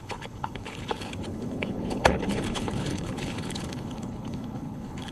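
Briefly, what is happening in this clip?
Handling noise from T-bar bungee cords and their packaging: scattered light clicks and rustling.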